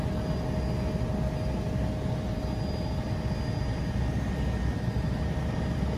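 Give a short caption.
Helicopter cabin noise: the rotor and engine make a steady, loud, dense drone with a constant whine on top, heard from inside the cabin in flight.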